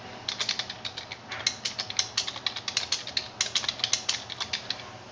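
Typing on a computer keyboard: a quick, irregular run of key clicks that starts about half a second in and stops shortly before the end.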